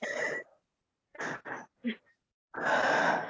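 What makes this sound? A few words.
breathing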